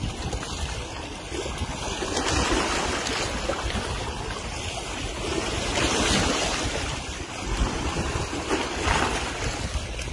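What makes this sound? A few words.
sea waves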